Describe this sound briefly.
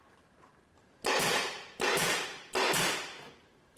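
Air stapler firing four quick shots, each a sharp crack that trails off, driving 9/16-inch T50 staples through carpet into a plywood panel. Faint handling clicks come before the shots.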